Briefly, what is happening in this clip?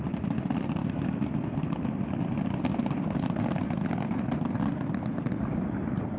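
Large fireworks display in full barrage.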